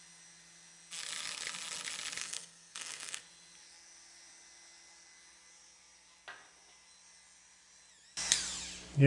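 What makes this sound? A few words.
power carver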